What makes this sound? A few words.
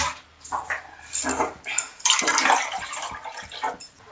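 pouring water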